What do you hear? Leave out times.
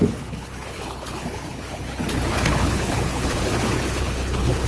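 Water splashing and churning as a netted catch of fish thrashes at the surface beside a fishing boat, over a steady low engine hum.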